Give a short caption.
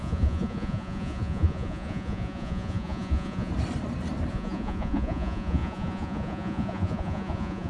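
Crawler bulldozer's diesel engine running steadily under load.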